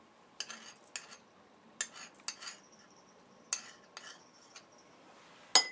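Metal measuring spoons scraping and clinking against each other as flour is scooped and levelled off, in short separate strokes. The sharpest clink comes near the end and rings briefly.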